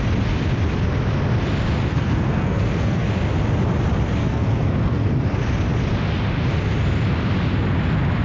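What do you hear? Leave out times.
Steady, loud wind rush buffeting a motorcycle-mounted camera microphone while riding at road speed, burying the bike's engine.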